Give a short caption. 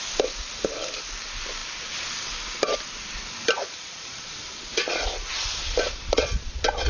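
Onions and sliced tomato sizzling in hot oil in a metal pot while a metal spoon stirs them, scraping against the pot in irregular strokes.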